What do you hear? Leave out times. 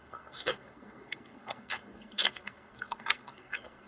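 Close-miked chewing and biting as someone eats catfish and rice by hand: a string of short clicks and smacks.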